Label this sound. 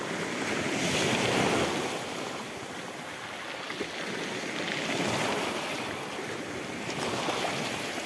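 sea waves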